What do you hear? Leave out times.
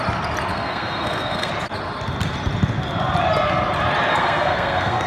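Busy indoor volleyball hall: a steady din of players' and spectators' voices, with volleyballs being hit and bouncing as sharp knocks.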